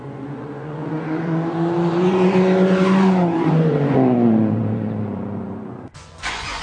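Nissan 370Z's 3.7-litre V6 through an Agency Power dual-exit stainless catback exhaust with its silencers fitted, revving: the pitch climbs steadily for about three seconds, then falls back over the next two or three. It cuts off abruptly near the end.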